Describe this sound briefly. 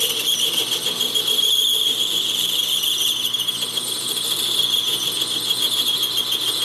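Metal lathe running steadily while a cutting tool works a thin metal part.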